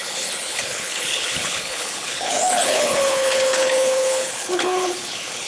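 Electric radio-controlled racing cars running on an asphalt track, their motors and drivetrains whining high and rising and falling as they accelerate and pass. About halfway through a held mid-pitched tone sounds for nearly two seconds, followed by a short lower tone near the end.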